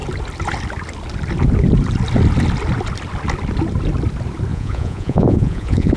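Wind buffeting the microphone, mixed with sea water washing over shallow rocks: an uneven low rumble that swells about a second in and surges twice near the end.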